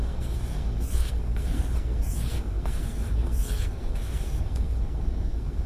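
Paintbrush stroking a wet coat of liquid wood across a furniture top: faint, short, scratchy swishes, about five in the first four seconds.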